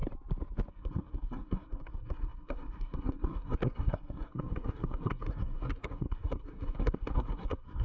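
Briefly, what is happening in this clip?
Wind buffeting a body-worn action camera's microphone, with rapid footfalls on grass as the wearer runs.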